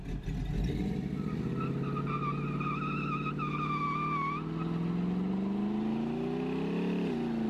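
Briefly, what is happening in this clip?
A car engine revving hard in repeated rising surges as the car spins donuts.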